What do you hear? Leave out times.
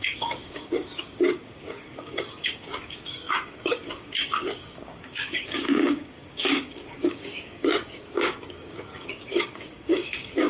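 A person biting kernels off a cob of sweet corn and chewing them.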